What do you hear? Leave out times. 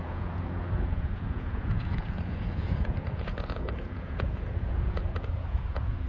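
Steady low outdoor rumble on a handheld camera's microphone while walking across a steel truss road bridge.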